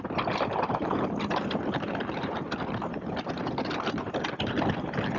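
Steady wind noise on the rider's microphone at cruising speed on a 2021 Indian Scout Bobber, with the bike's V-twin engine running evenly underneath.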